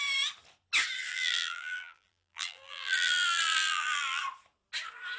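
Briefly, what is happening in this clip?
A dog barking and howling in a run of about a dozen loud, high-pitched calls, some with a wavering pitch.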